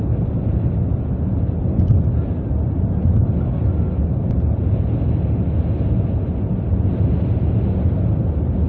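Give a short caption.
Car driving at highway speed, heard from inside the cabin: a steady drone of road and engine noise.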